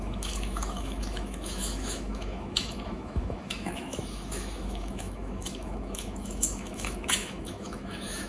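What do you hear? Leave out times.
Close-miked eating of mutton curry and rice by hand: wet chewing, lip smacks and squishes, with scattered sharp clicks, over a steady low hum.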